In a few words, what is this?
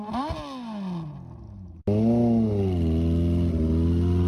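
motorcycle exhaust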